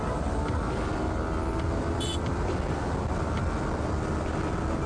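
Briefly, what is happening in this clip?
Sport motorcycle engine pulling hard as the bike accelerates at highway speed, heard from the rider's seat under a heavy wind rumble on the microphone.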